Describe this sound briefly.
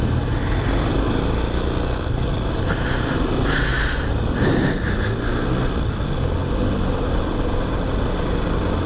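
Chinese-made motorcycle's engine running steadily as it rides along a street, with a constant low rumble of wind on the microphone.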